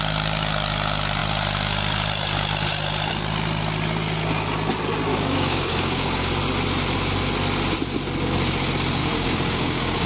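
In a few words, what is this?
diesel engine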